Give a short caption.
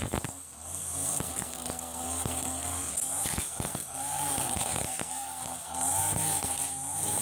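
Mitsubishi TU33 33 cc two-stroke backpack brush cutter running while cutting grass, its revs rising and falling with the throttle.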